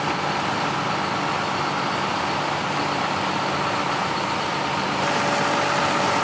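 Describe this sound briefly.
130-horsepower John Deere 6630 tractor running steadily while it pulls a Tramspread 24-metre dribble-bar slurry applicator, with a steady whine over the engine.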